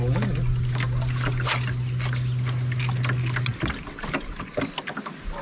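Bow-mounted electric trolling motor running with a steady low hum, cutting off about three and a half seconds in.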